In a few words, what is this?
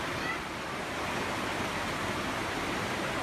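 rain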